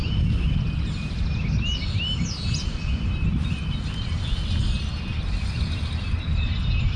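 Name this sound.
bird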